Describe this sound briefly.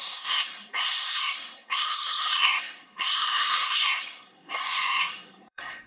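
Cats meowing and yowling in distress while being given injections.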